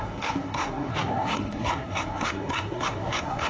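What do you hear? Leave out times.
Scroll wheel of a Logitech M90 wired mouse being rolled.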